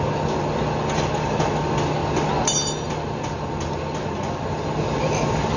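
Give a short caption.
Steady mechanical rumble, with wrenches clinking on a steel hydraulic cylinder rod end.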